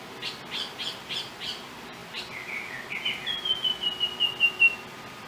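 Yellow oriole singing: a quick run of five sharp notes, then a string of short whistled notes that step gently down in pitch and grow louder toward the end.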